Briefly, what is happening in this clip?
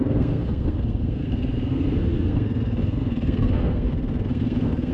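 Off-road motorcycle engine running under way on a rough grass track, its revs rising and falling with the throttle.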